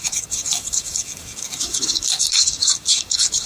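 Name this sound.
paintbrush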